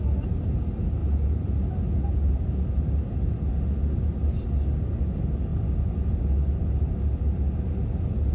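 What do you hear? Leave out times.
Steady roar of an airliner cabin on approach to landing: jet engine and airflow noise, heaviest in the low rumble, with a faint high steady whine above it.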